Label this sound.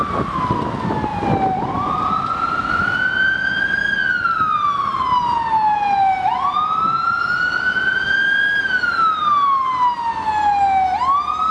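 police siren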